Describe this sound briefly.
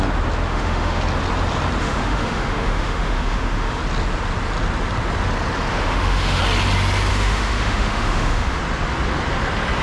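Street traffic: a steady wash of cars and motor vehicles going by, with a heavy low rumble.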